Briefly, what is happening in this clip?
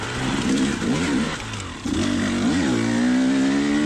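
Two-stroke dirt bike engine being ridden hard, revving up and down over and over as the throttle is opened and closed.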